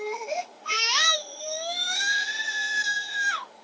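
A toddler wailing in a high voice: short whimpers and a rising whine about a second in, then one long wail held at a steady pitch for about a second and a half that cuts off sharply.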